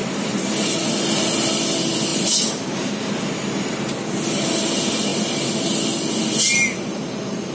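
Hino truck's diesel engine running under way, heard from inside the cab. Twice, a high hiss builds for about two seconds and ends in a sharp click.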